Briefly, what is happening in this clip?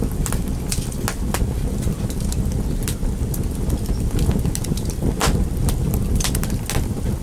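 Wood log fire burning in a fireplace: a steady low rumble of flames under scattered crackles and pops.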